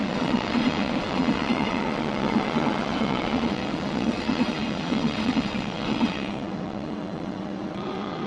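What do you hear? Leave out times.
Rhaetian Railway passenger train of red coaches passing close by.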